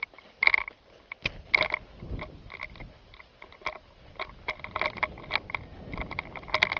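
Rustling and light knocks of gear handled right at the microphone. From about a second in, wind rumbles on the microphone.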